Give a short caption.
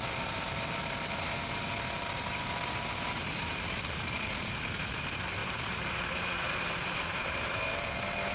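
Open-wheel single-seater racing car's engine at racing speed, heard from the cockpit over rushing wind. Its pitch climbs through each gear and drops back at several gear changes.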